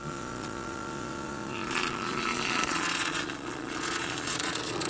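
Flat-panel loudspeaker fed raw AC from a small 6 W mains transformer, giving a loud, steady mains-frequency buzz with a stack of overtones. About two seconds in, the buzz turns rougher and more rasping as the overloaded speaker starts to break up.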